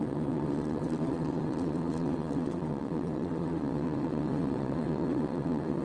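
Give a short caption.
Jet airliner cabin noise in flight, heard inside the cabin at a window seat: the engines and rushing air give a loud, steady, even drone that does not change.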